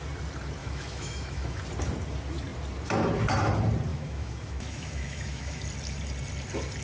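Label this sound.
pouring water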